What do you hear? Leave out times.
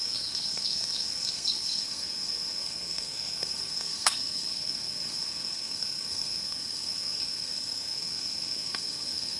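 Insects droning steadily at one high pitch.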